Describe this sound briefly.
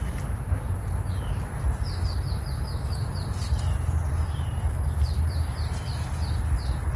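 Small birds chirping in quick runs of short, falling high notes, over a steady low rumble and a faint constant high whine.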